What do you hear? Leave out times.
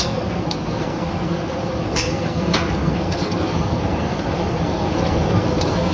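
Mutton karahi gravy bubbling in a metal karahi as it cooks down, stirred with a metal spatula that clinks and scrapes against the pan. There are scattered sharp taps.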